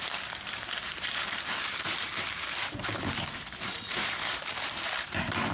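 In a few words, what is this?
plastic bag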